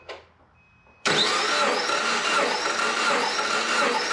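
Starter cranking a Subaru 2.5-litre boxer four with its spark plugs out, throttle held wide open and fuel pump disabled, so the engine turns over without firing; the run starts suddenly about a second in and goes on steadily with an even, repeating beat. This is a compression test cranking run, which brings cylinder 2 to a healthy 185 psi.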